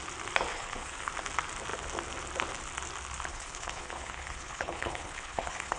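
Onion-tomato masala frying in hot oil in a pan: a faint steady sizzle with many small scattered crackles and pops.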